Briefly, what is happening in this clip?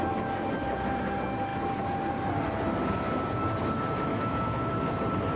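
Steam train running along the track, a steady rumble.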